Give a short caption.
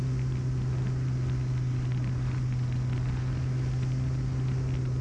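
Sunnysky 2216 1400kv brushless electric motor and propeller of an RC model airplane in flight, a steady buzzing drone picked up on board with wind rushing past.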